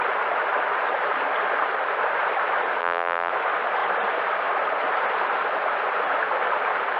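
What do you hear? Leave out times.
Small rocky stream running over a low cascade, a steady, unbroken rush of water.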